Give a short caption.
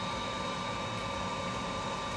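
Steady whirring hum of a fan or blower running at the workbench, with a thin constant whine over it and no separate knocks or clicks.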